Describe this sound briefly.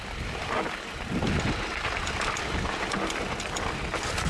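Mountain bike rolling fast down a steep, loose, rocky trail.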